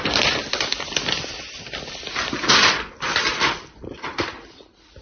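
Rustling and crinkling of the non-woven protective wrap on an upturned velvet armchair as it is handled, with scattered sharp clicks and a louder knock just under two and a half seconds in. It dies away shortly before the end.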